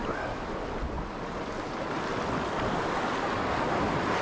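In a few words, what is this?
ocean waves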